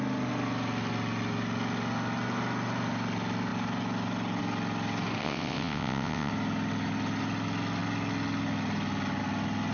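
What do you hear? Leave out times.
Lifted mud truck's engine running loud as it churns through the mud pit.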